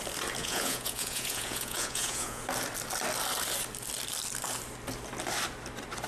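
Thin plastic bags crinkling and rustling as small packed items are pulled out of a cardboard box and set down on a wooden table, with light taps and one sharper tick about three seconds in; faint.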